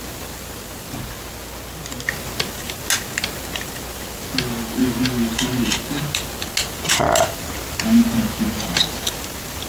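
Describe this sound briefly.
Coins and cardboard 2x2 coin holders being handled by hand during repacking: scattered light clicks.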